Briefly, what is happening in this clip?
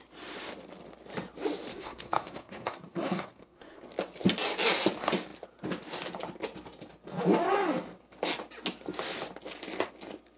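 Clothes and fabric rustling as a hard-shell suitcase is packed, with irregular rustles and sharp knocks from its plastic shell as the lid is pressed shut and the case is handled.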